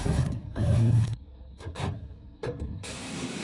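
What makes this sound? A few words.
drill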